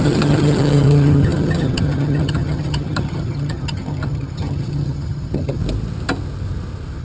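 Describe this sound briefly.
Off-road truck's engine running and revving as it drives over a rough dirt track, with its pitch rising and falling several times and scattered knocks and rattles from the body bouncing.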